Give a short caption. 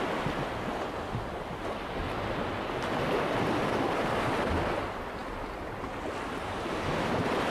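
Small Baltic Sea waves breaking and washing up a sandy beach.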